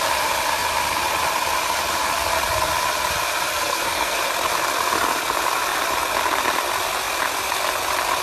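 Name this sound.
chainsaw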